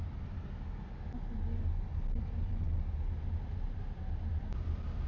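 Car driving on the road, heard from inside the cabin: a steady low engine and road rumble.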